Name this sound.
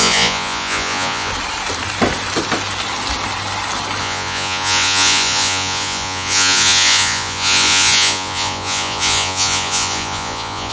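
stirring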